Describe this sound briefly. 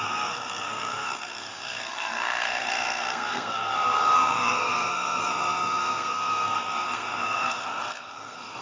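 Corded electric hair clippers buzzing steadily while shaving a head of thick hair, the sound swelling and dipping as they move across the scalp.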